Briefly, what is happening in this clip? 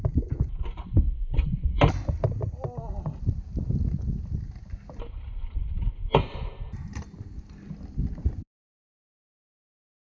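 Stunt scooter wheels rolling over rough asphalt with a continuous low rumble and rattle, broken several times by sharp clacks as the scooter lands tricks on the road.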